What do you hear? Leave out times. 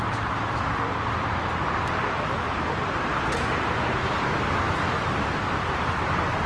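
Jet airliner engine noise: a loud, steady rush.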